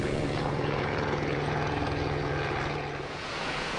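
Helicopter in flight with a bait bucket slung beneath, heard faintly as a steady engine and rotor drone that dies away a little after three seconds in.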